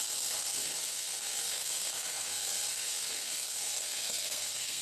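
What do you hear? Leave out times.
Hot oil sizzling in a kadai as a tempering of dried red chillies, mustard and cumin seeds and fresh curry leaves fries.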